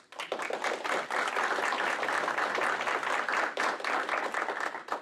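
Audience applauding, a dense patter of many hands clapping. It swells in about half a second in and dies away near the end.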